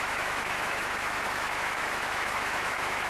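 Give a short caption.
A large concert audience applauding steadily, greeting a singer's entrance on stage.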